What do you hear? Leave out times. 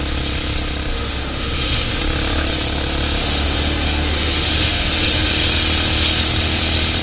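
Sport ATV engine running as the quad is ridden, its pitch rising and falling with the throttle, over a steady rushing hiss.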